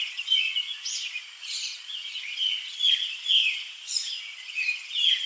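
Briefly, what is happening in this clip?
Small birds chirping and singing.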